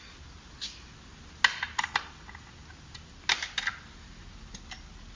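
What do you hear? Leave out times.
Aluminium snap frame profiles and corner pieces being handled and fitted together by hand: irregular light metal clicks and knocks.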